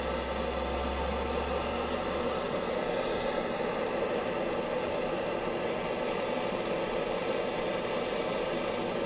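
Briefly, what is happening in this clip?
A bench gas burner running with a steady hiss.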